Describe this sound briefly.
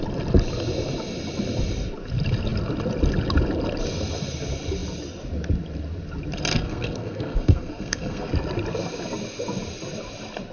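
Scuba regulator breathing underwater.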